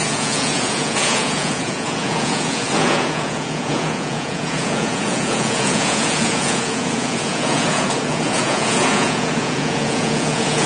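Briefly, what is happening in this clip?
XCMG excavator's engine and hydraulics running steadily under a loud hiss-like noise, with a few short clanks of scrap metal as the orange peel grab handles its load.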